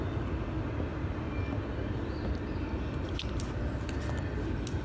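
Steady low outdoor rumble with a single sharp click about three and a half seconds in.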